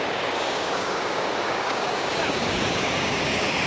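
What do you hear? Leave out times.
Mountain stream rushing over rocks.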